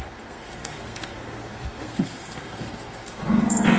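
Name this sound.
dog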